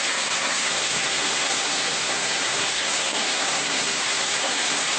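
Water from a small fountain falling steadily into its pool, a constant splashing hiss.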